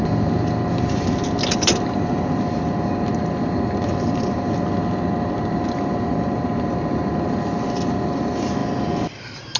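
Steady hum inside a parked car's cabin, the car's engine and climate fan running, with a single sharp click about one and a half seconds in. The hum cuts off shortly before the end.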